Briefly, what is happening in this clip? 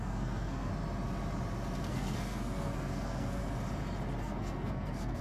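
ASV RT-40 compact track loader's diesel engine running steadily, heard from inside the operator's cab, as the machine carries sand and tips its bucket.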